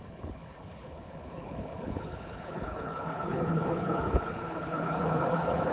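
BART Fleet of the Future train approaching through the subway tunnel, its rumble growing steadily louder. A steady high-pitched whine comes in about one and a half seconds in and strengthens as the train nears.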